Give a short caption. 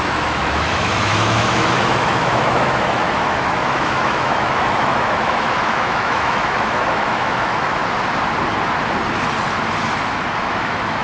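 Steady road traffic noise from cars driving past close by, a constant hiss of tyres and engines.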